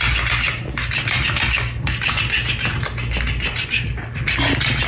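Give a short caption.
Flopping fish cat toy wriggling and slapping against a hardwood floor while a cat paws and bites at it: a fast, scratchy rattle of clicks that breaks off briefly several times.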